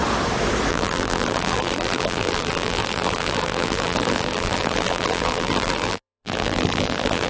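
Small waterfall splashing into a rock pool: a steady rush of falling water that cuts out for a split second near the end.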